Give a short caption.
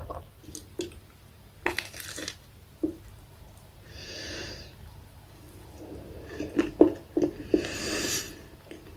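A person chewing and crunching toasted bread topped with poultry sausage, close to the microphone: a run of soft wet clicks, with several louder crisp crunches scattered through it.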